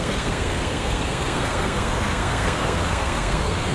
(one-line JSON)
{"title": "Altstadt, Bremen, Deutschland - bremen, domshof, fountain", "date": "2012-06-13 14:40:00", "description": "At the big city square domshof on a market day. The sound of the water spray of a modern fountain.\nsoundmap d - social ambiences and topographic field recordings", "latitude": "53.08", "longitude": "8.81", "altitude": "20", "timezone": "Europe/Berlin"}